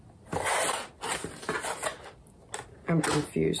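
Cardboard and paper rustling and sliding in short bursts as packages are handled inside a cardboard shipping box, followed by a brief murmured voice near the end.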